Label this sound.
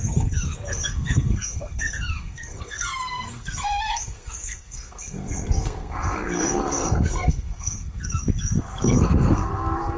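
wild dog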